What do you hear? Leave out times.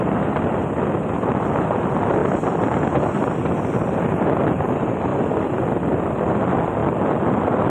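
Steady wind rush buffeting the microphone, mixed with the road and engine noise of a vehicle driving along at speed.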